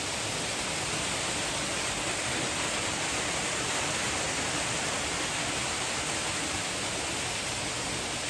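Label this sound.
ambient noise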